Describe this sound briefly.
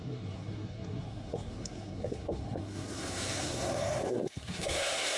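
Kitchen handling sounds while working a semolina-dusted focaccia dough and its dark metal baking pan.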